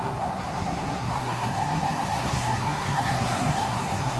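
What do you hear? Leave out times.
A group of go-karts running together as they drive by, their engines making a steady high-pitched note that wavers slightly over a constant low rumble.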